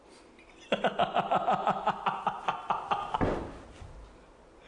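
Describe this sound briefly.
A man laughing loudly and manically.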